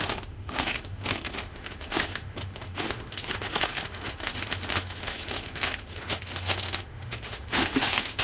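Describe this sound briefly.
Thin clear plastic protective film crinkling and rustling in irregular bursts as it is peeled and pulled off a new laptop.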